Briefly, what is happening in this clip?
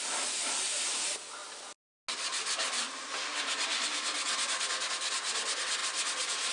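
Air-powered spray gun hissing steadily as it sprays primer onto the car's trunk panels, with a brief break.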